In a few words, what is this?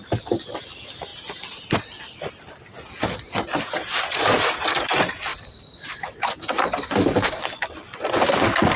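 birds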